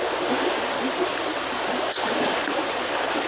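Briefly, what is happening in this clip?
Steady, high-pitched drone of insects calling, over the even rush of a stream.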